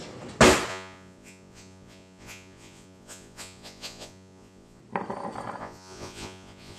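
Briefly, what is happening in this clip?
Spoon scooping chocolate milk powder out of its container: scattered clinks and scraping.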